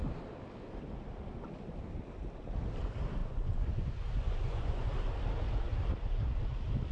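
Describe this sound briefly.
Sea surf washing against the shore, with wind buffeting the microphone.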